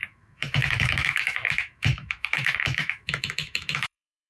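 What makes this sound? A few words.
keyboard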